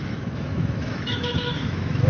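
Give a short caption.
Motorcycle engine running under way with wind noise on the microphone.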